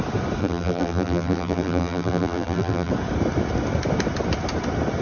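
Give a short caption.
Cooling fans of a Dell Compellent SCV2020 storage array running with steady fan noise.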